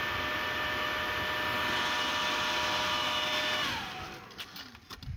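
Battery-powered blower forcing air into a homemade barrel bee smoker, running with a steady motor whine and rush of air. About three and a half seconds in it is switched off and winds down, falling in pitch, leaving a few light knocks and rustles.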